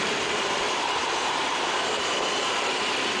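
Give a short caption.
An iRobot Roomba Discovery robot vacuum running across a bare hardwood floor: a steady whirring of its vacuum motor and brushes, with a few constant high tones over it.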